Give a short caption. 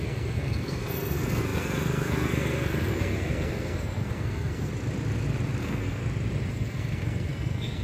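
Street traffic: motor scooters and cars passing, a steady run of small engines that swells and fades as vehicles go by.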